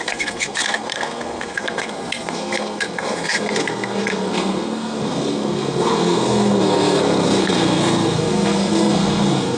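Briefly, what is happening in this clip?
Clicks, knocks and scraping of a Kadosh K4.1M wireless handheld microphone's plastic body and circuit board being handled on a workbench.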